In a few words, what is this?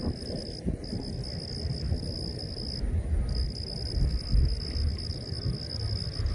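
insects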